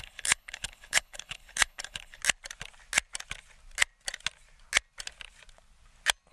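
Crosman 1322 multi-pump pneumatic pistol being pumped up for a ten-pump shot: repeated sharp clicks and clacks of the pump lever opening and closing, roughly one to two a second, spacing out towards the end.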